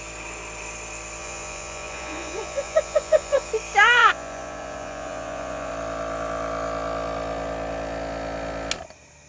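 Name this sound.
nebulizer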